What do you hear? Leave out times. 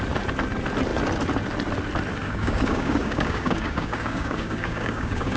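Mountain bike rolling over a stony trail: the tyres run over rocks, and the bike rattles with many small knocks and clicks.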